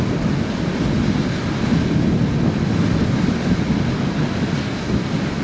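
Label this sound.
wind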